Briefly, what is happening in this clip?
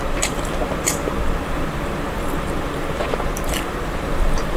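Close-miked eating of king crab legs: chewing with a dozen or so sharp, separate clicks spread through it, over a steady low hum.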